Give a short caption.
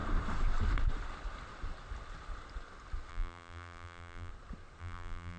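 River water rushing past a kayak as it is paddled, with wind rumbling on the camera microphone.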